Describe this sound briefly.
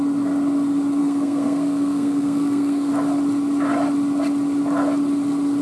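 A steady mechanical hum holding one tone, like a fan or appliance motor. Over it, faint scrapes and taps of a serving spoon pushing chopped vegetables off a plastic cutting board into a pot.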